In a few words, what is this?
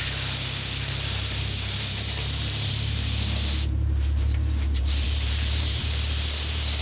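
airbrush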